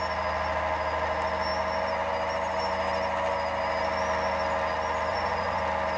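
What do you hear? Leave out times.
Rollback tow truck's hydraulic winch running steadily, a whine over the truck's engine drone, as it drags a Ford pickup up the tilted bed.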